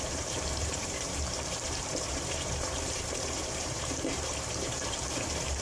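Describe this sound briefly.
Chicken wings cooking in a thick sauce in a pan, the sauce bubbling and simmering steadily.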